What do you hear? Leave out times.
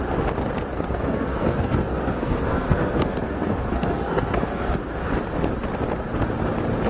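Sports car driving at road speed.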